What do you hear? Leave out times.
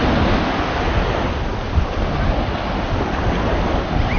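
Small Mediterranean waves breaking and washing onto a sandy beach.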